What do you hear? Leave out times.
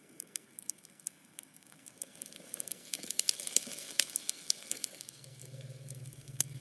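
Fire crackling and sizzling.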